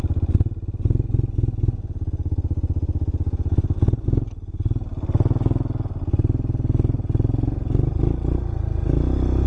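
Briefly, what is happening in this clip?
Engine of a small open off-road vehicle running steadily as it drives over a rough dirt track.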